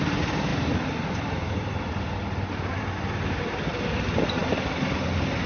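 Steady running noise of an open golf cart moving along a paved street: motor and tyre rumble with wind across the microphone.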